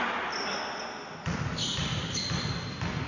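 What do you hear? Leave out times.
A basketball being dribbled on a wooden gym floor before a free throw, faint.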